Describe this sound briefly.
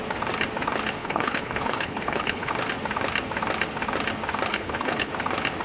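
Printing press running.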